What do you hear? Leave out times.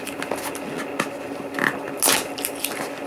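Cardboard blind-box packaging being torn and crinkled by hand in short, sharp bursts.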